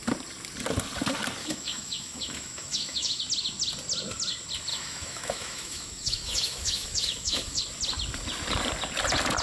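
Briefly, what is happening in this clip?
Water splashing and knocking in irregular bursts with scattered sharp clicks, as catfish are caught and handled in a pond.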